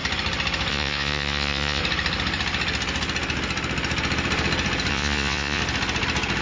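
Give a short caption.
A river boat's inboard engine running steadily under way, a fast, even knocking chug with water and wind hiss over it.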